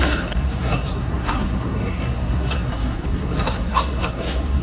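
Metal spoons lightly tapping and scraping against ceramic curry bowls: a scatter of soft, irregular clicks over a low steady hum.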